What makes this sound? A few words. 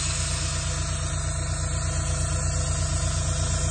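airbrush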